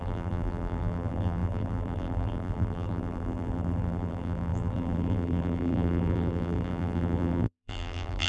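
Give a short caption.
Wild parrots squawking in the trees: repeated short, harsh calls.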